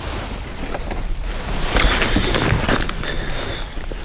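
Rustling of a gloved angler's clothing and gear aboard a kayak, with light knocks and clicks and a few sharper clicks about two seconds in.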